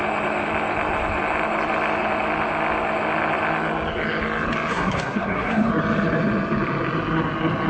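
Small electric oil-extraction pump running steadily, drawing the last engine oil out through the dipstick tube. About four seconds in its sound turns rougher as it starts sucking air with the oil: the sump is close to empty.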